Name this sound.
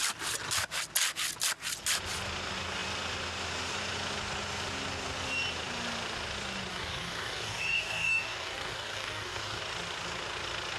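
construction machinery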